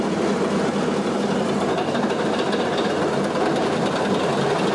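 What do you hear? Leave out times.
The main diesel engine of the FM Glacier running steadily, heard close up beside its fuel-injection gear: a loud, even, rapid mechanical clatter with a faint steady whine over it.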